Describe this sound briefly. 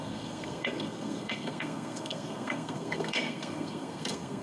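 Light metallic clicks and clinks of a rear drum-brake shoe and its spring hardware being fitted by hand onto the backing plate of a 2008 Toyota Yaris.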